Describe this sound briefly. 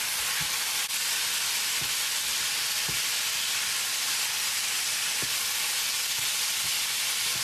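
Minced pork and diced mushrooms sizzling steadily in a hot frying pan while being stirred.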